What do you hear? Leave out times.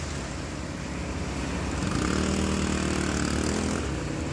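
ATV quad-bike engines running through a shallow river, the engine note rising and falling with the throttle, over rushing, splashing water.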